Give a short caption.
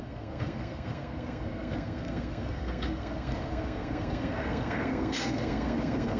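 BR Class 33 diesel-electric locomotive with its Sulzer eight-cylinder engine, approaching and passing close by, its engine rumble growing steadily louder.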